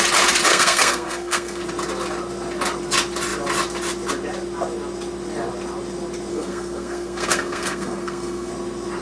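Kitchen clatter of utensils and dishes handled at a counter: a quick run of clicks and knocks at the start, then scattered single clicks, over a steady hum.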